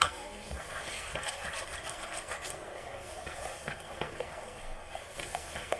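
Metal spoon stirring thick corn and gram-flour batter in a steel saucepan: soft scraping with occasional light clinks of the spoon against the pan.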